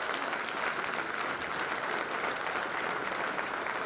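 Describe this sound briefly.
Audience applauding: many hands clapping together, steady and sustained.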